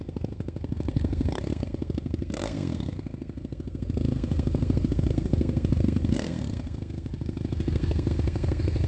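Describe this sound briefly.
Dream Pitbike 165cc single-cylinder engine running through its exhaust.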